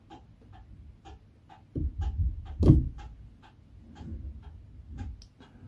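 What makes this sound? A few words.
clock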